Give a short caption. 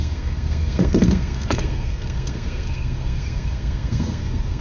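Small clicks and a brief rattle of hand tools and the plastic frame of a micro FPV drone being handled during reassembly.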